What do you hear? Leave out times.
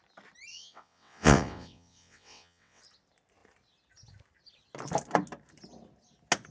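Mercedes 190E's boot lid and doors being handled and shut.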